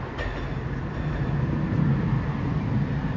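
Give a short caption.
Hiroden 800-series tram, car 808, pulling in to a street stop.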